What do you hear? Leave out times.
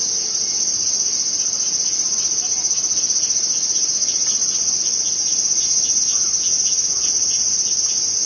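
Cicadas in a loud, steady, high-pitched chorus, with a fast pulsing buzz beneath it.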